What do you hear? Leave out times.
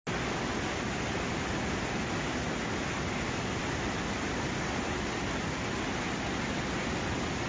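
Loud, steady rush of whitewater: the Banias stream, swollen by winter rains, pouring over boulders and small cascades.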